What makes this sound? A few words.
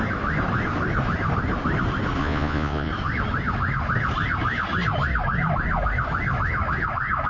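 siren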